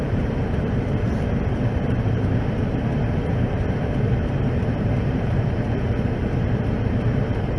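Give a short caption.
Steady low rumble of blizzard wind and vehicle noise heard from inside a car's cabin, unbroken and even throughout, with a faint steady hum over it.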